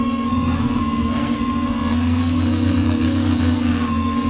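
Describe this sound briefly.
Hexacopter-style multirotor drone motors (Avroto 770kv) spinning HQ 10x6x3 three-blade props in a hover, heard through the onboard flight camera's microphone as a steady whining hum.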